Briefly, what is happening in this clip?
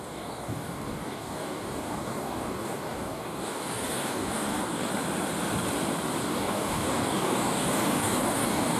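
Sea surf washing and rushing, with wind buffeting the microphone.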